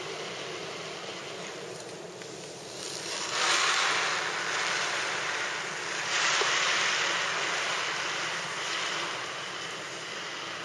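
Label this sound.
curling stone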